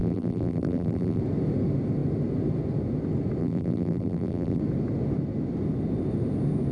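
Steady in-flight drone of an ATR 72-600's turboprop engines and propellers, heard inside the passenger cabin: an unchanging low roar with a steady low propeller hum.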